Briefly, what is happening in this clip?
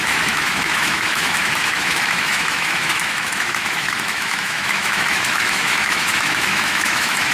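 Audience applauding.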